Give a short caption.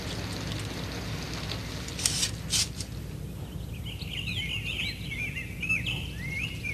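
Falling rain hissing.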